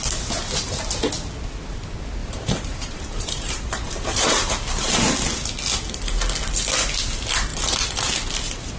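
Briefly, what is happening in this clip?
A brown kraft-paper book parcel being torn open and its wrapping crumpled: irregular rustles and rips.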